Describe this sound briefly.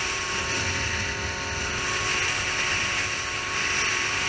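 600 cc inline-four sport motorcycle engine running at a steady cruising speed, heard from the rider's position with heavy wind noise over the microphone.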